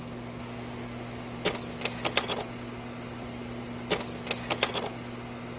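A steady low hum with two short runs of sharp clicks, about one and a half seconds in and again about four seconds in.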